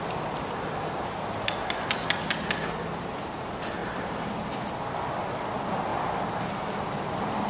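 Light taps and clicks from a young horse being led in hand on arena footing: a quick run of about five around one and a half seconds in, then single ones a little later, over a steady background hiss.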